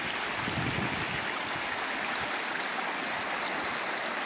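Shallow river water rushing steadily over a stony riffle.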